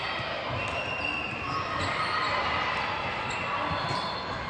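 Game noise on an indoor court: a ball bouncing and short squeaks, with the steady echo of a large hall.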